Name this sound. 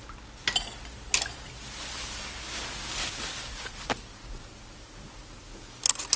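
handling objects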